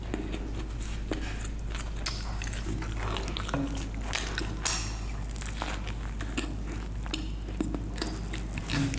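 Close-miked eating of a burger: a bite into the soft bun and patty, then chewing with many small, irregular wet mouth clicks and smacks over a steady low hum.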